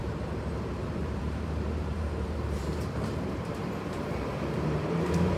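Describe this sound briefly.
Inside a city transit bus: a steady low engine hum.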